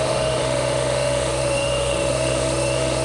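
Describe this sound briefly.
Small Honda four-stroke petrol engine running steadily at high speed, driving a portable water pump, with the rush of the pumped water jet spraying from the outlet.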